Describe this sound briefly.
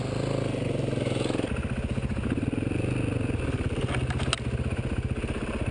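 Enduro dirt bike engine, heard from a helmet-mounted camera, revving up and down as the bike is ridden over rough ground.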